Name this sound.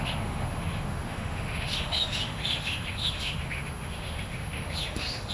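songbird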